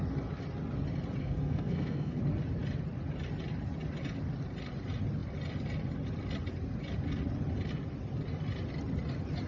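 SKJ350 wood pellet mill line running under load, pressing sawdust into pellets: a steady mechanical drone. From about three seconds in, a rapid rattle of fresh pellets tumbling through the rotating mesh drum screen.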